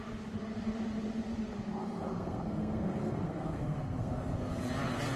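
Several two-stroke racing kart engines running hard as a pack of karts passes, a steady buzzing whine that grows louder about four and a half seconds in as a kart comes closer.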